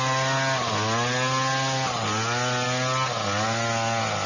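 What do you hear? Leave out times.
Big two-stroke Stihl chainsaw running at high throttle, ripping lengthwise through a timber log to saw planks.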